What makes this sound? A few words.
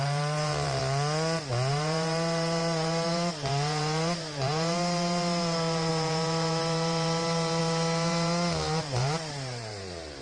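chainsaw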